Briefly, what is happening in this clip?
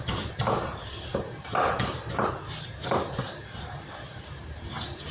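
A utensil clinking and scraping against a glass mixing bowl as butter and sugar are creamed together by hand, in irregular taps.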